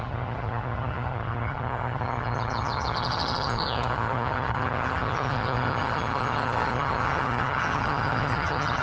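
Steady outdoor noise, a low rumble with a hiss over it, with short high bird trills on top a few times, around three seconds in and near the end.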